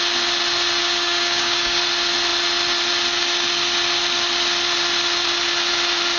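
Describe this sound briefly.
Cordless drill with a socket attachment running steadily in reverse at one constant pitch, turning the scissor-jack wind-up nut to lower a caravan mover's motors on their swing-away mount.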